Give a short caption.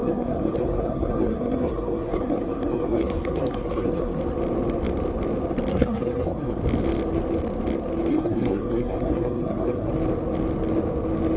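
Continuous wind and road rumble picked up by a handlebar-mounted action camera on a moving bicycle.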